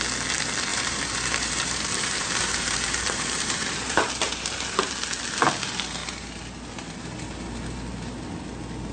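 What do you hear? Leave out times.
Washed squash seeds sizzling as they dry-roast in a nonstick skillet, the moisture cooking out of them.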